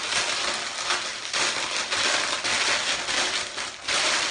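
Thin clear plastic garment packaging crinkling and rustling as it is handled and pulled open around a piece of clothing, with sharper crackles about one and a half seconds in and again near the end.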